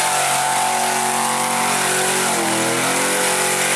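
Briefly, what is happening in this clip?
Mud-bog trucks on tractor tires running hard through deep mud, their big engines revving high, the pitch sagging and climbing again and again as the throttle is worked. A hiss of mud slings off the tires throughout.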